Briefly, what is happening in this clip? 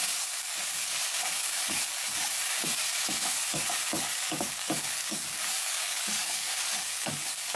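Cabbage, onion and egg fried rice sizzling steadily in a nonstick frying pan.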